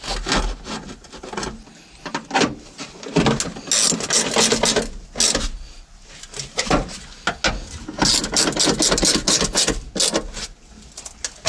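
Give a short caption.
Hands refitting a small truck's cab interior.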